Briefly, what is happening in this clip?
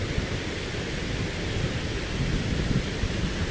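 Wind on the microphone.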